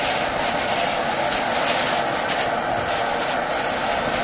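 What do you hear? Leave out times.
Handheld gas torch burning with a steady roar.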